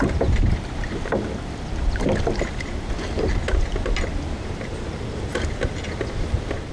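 Footsteps along a fallen dead tree trunk over a river: irregular knocks and creaks of dry wood under each step, over a steady low rumble. The sound cuts out briefly near the end.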